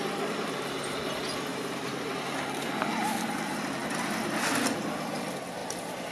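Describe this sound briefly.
Heng Long 1/16-scale RC tank of an M41 Walker Bulldog driving over rough stones, its small electric drive motors and gearboxes whining steadily.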